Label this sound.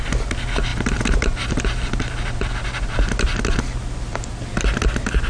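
stylus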